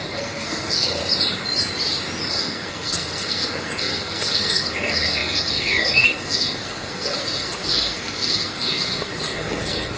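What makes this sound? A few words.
chirping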